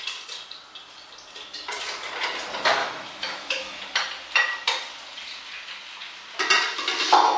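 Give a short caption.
Sliced potatoes scraped off a plate with a utensil into a cocotte of very hot duck fat.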